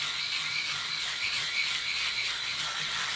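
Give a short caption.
Finishing Touch Flawless Legs electric hair remover running with a steady whir as it is passed over short stubble on a leg.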